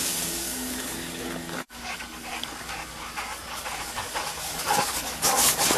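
A dog panting close by and steps crunching in fresh snow, louder near the end. The sound cuts out for an instant about one and a half seconds in.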